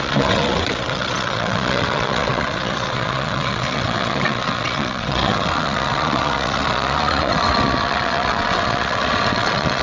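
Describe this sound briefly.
Kubota M6040 tractor's diesel engine running while its front blade pushes over concrete walls.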